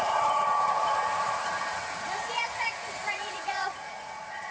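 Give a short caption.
Model diesel locomotive running on three-rail track.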